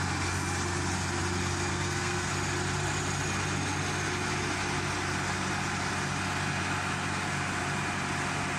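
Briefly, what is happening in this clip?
Luzhong 1004A tractor's diesel engine running steadily with its wheels on the rollers of a test bench.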